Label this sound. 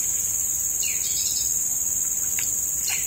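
bird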